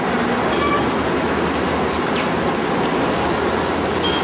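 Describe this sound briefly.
Insects droning steadily in a continuous high-pitched chorus, over a rural background hiss.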